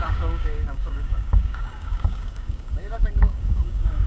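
Low wind rumble on the microphone, with two short bursts of a person's voice, one near the start and one about three seconds in.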